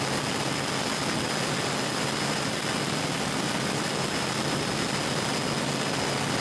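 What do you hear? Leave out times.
The twin Scania 12-litre six-cylinder diesels of a high-speed prototype powerboat running steadily under way, in a dense rushing noise with a steady low drone and a thin high whine over it.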